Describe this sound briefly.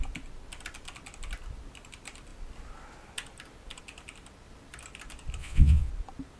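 Typing on a computer keyboard in quick runs of keystrokes with short pauses between them.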